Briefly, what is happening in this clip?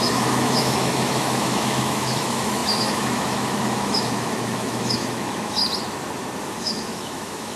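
Outdoor background ambience.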